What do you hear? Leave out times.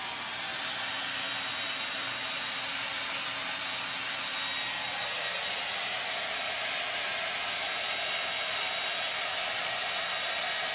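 Handheld hair dryer running steadily.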